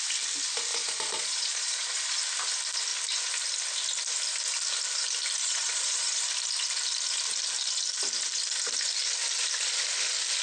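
Diced red onions frying in hot palm oil and vegetable oil: a loud, steady crackling sizzle that grows a little louder near the end as a wooden spoon stirs them.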